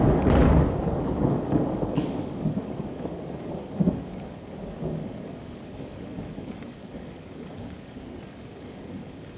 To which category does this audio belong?
Sound effects > Natural elements and explosions